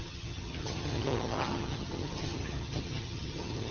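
Automatic rapid test kit assembly machine running: a steady low hum, with short mechanical clicks and clatters from its working strokes every second or two.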